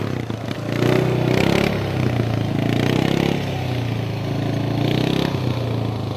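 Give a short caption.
ATV engine held at steady high revs while its rear wheels spin in deep mud.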